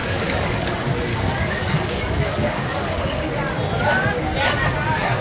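Hubbub of many people talking at once around an outdoor bar, with a steady low rumble underneath.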